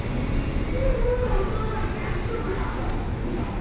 In the subway station platform, Crowd, Voice message broadcasting station, Binaural recording, Zoom H6+ Soundman OKM II